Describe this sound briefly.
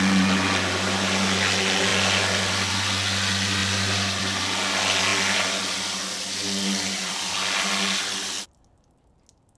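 Pressure washer running steadily, its pump humming under the hiss of the water jet as it blasts ink and stencil out of a silkscreen printing screen in a plastic utility sink.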